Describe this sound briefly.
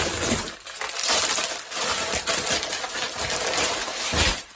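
Crinkling and rustling of stiff plastic packaging as packs of braiding hair are handled and shuffled.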